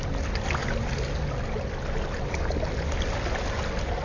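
Small waves lapping and trickling against the shoreline rocks, with a low wind rumble on the microphone and a faint steady hum.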